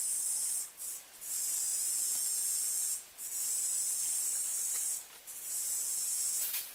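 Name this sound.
insects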